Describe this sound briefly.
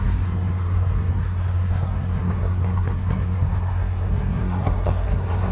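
A steady low engine drone, with road vehicles passing over the grade crossing.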